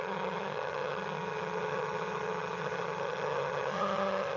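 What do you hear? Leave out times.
A GepRC Mark4 5-inch FPV quadcopter's brushless motors whine steadily in flight.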